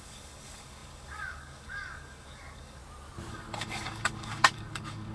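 Crows cawing: two faint caws about one and a half seconds in and a louder caw near the end. A single sharp knock about four and a half seconds in.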